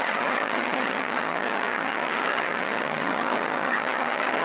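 Steady rushing noise of surf and wind at the shore, with one brief sharp sound about four seconds in.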